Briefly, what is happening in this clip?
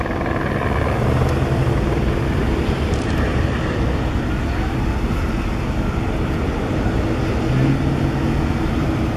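A line of police cars and SUVs driving past, their engines and tyres making a steady, continuous sound.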